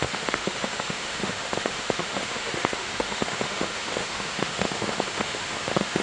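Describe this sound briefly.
Steady rain falling on forest foliage and ground, a constant dense patter of many drops.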